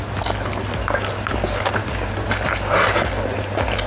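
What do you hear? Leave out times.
Close-miked eating: chewing and mouth clicks as a man eats instant noodles, with a few hissy slurps of noodles.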